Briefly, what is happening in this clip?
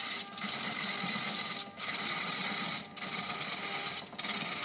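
A large wooden cylinder spinning on a lathe with a hand-held pad pressed against it: a loud rushing hiss of rubbing over a faint steady motor hum.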